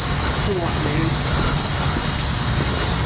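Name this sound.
cricket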